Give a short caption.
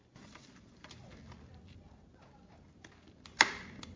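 Small hammer tapping a rivet into the painted metal frame of a toy tow truck.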